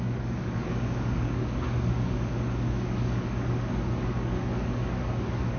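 Steady low hum with a hiss over it, unchanging throughout.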